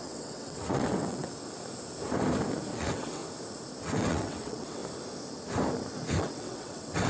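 Plastic toy figurine burning, sputtering in about six short bursts, the last two sharper, like pops.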